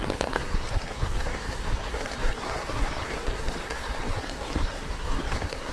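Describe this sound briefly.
Heavy rain falling steadily, with many sharp drop impacts ticking close by.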